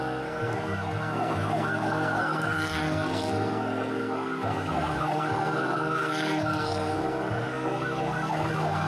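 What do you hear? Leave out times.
Drift car sliding in circles: its engine revs up and down over and over and its tyres squeal in repeated rushes, with a siren wailing over it.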